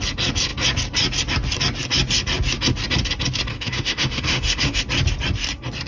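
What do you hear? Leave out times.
A coin scraping the latex coating off a scratch-off lottery ticket.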